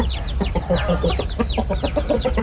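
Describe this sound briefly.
Young gamecock roosters clucking in their pens, with a rapid run of short, high, falling chirps going on throughout.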